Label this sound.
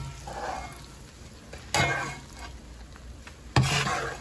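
spoon on pan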